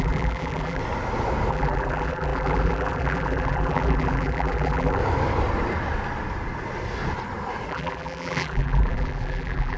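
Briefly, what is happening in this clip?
Inline skate wheels on a Wizard NR110 frame rolling over rough asphalt, a steady rumble with wind on the microphone. Occasional knocks come from the strides.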